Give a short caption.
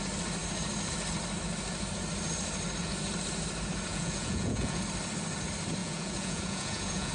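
Light helicopter running on the ground with its main rotor turning.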